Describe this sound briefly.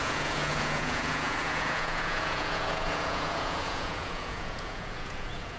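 A road vehicle passing close by.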